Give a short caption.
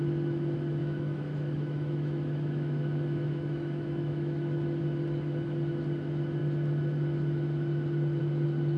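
Steady drone inside the cabin of a Boeing 737-700 taxiing after landing, with its CFM56 jet engines at idle.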